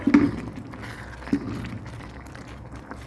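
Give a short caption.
Wooden spatula stirring a wet minced-chicken, rice and tomato-sauce filling in a skillet, the mixture simmering with a soft bubbling and squelch. Irregular knocks of the spatula on the pan.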